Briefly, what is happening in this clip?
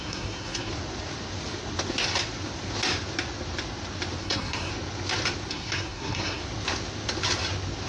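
A spoon scraping and knocking against a metal steamer tray while steamed glutinous rice is stirred.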